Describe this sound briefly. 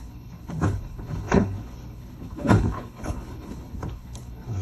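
BMW E24 M6 trunk lid being lowered and lifted again by hand on its hinges and torsion bars, giving a series of separate clicks and clunks.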